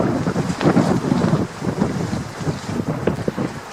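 Wind buffeting the microphone over the outdoor sound of the C11 steam locomotive working in the distance. The noise is rough and uneven, louder for the first second and a half and then lower.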